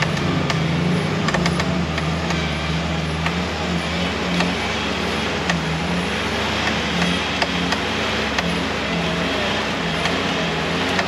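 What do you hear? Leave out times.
Jeep Cherokee XJ engine running steadily under load as the truck crawls through deep mud on mud tyres, with scattered clicks and knocks over the drone.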